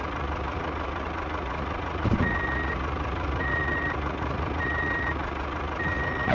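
Vehicle engine running steadily, with a reversing alarm beeping four times, about once a second, starting about two seconds in. Near the end comes a short loud burst of noise, and the engine sound cuts off abruptly.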